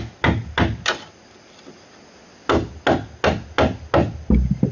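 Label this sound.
wood chopping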